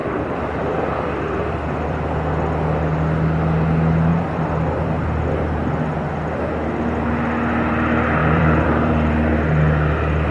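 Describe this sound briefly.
Jet engines of a Boeing 737-300 (CFM56-3 turbofans) rumbling steadily, heard from a distance as the airliner lands and rolls out along the runway.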